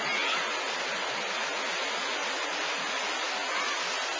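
Steady rushing and churning of a breaking wave in a wave pool, the surf foaming through the water.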